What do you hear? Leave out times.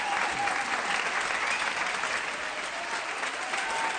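Audience applauding steadily in a hall, a dense patter of clapping, with a few voices calling out over it.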